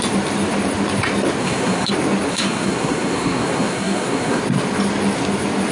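Eating by hand: wet chewing and mouth smacks, with fingers working rice and meat curry on a plate. A few sharp clicks are scattered through, and a single dull thump comes about four and a half seconds in, over a faint steady hum.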